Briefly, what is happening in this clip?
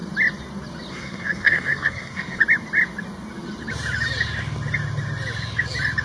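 Many bee-eaters calling together at a nesting colony: short, rolling chirps, densely overlapping and repeated throughout.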